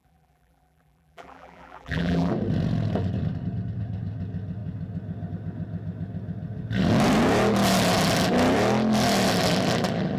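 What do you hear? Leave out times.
Exhaust of a 2001 Ford F-150 fitted with long-tube headers.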